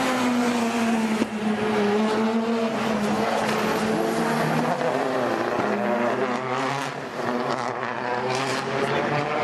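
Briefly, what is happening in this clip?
Turbocharged World Rally Car engines revving hard as the cars drive the stage, the revs climbing and dropping again and again.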